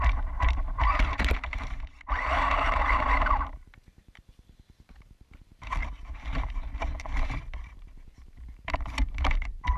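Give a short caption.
On-board sound of a 1/10-scale 4WD RC car: its motor and drivetrain whining, rising and falling in pitch with the throttle, over a rumble and knocks from the tyres running on tiles and paving.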